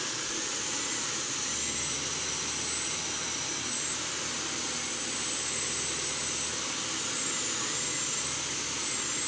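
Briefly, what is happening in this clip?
Dyson Cinetic Big Ball canister vacuum running at full suction with a high, slightly wavering motor whine, its turbo floor head with nylon and carbon-fibre bristles pushed over carpet.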